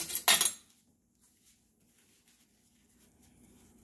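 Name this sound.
spoon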